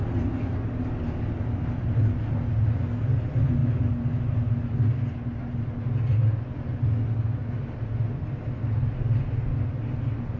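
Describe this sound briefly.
Vaporetto water bus under way: its engine gives a steady low rumble, with the wash of the lagoon water passing the hull.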